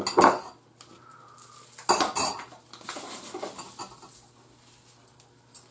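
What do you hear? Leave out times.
Metal spoons knocking and scraping against bowls while stuffing ingredients are scraped out and mixed. There are several sharp clinks.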